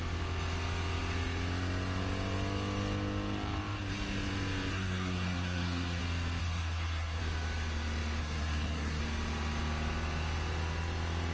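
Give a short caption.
Sport motorcycle engine heard from onboard at track speed.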